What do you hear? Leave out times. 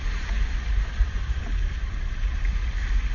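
Steady rush of a boat under way over open water, with wind buffeting the microphone and a heavy low rumble.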